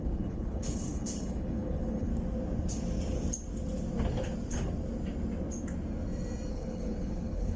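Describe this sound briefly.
Solaris Urbino 12 city bus heard from inside, its engine rumbling steadily at a standstill with a few clicks.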